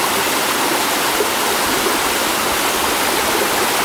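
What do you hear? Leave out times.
Steady rushing of running water, like a forest stream.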